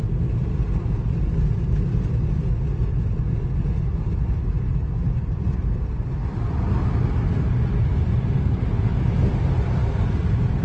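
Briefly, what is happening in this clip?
Road noise inside a car cabin at motorway speed: a steady low rumble of tyres and engine.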